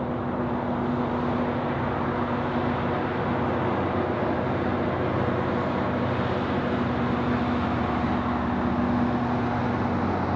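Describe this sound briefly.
Diesel-electric locomotives of a loaded narrow-gauge coal train working in notch eight up the grade, growing louder as they approach.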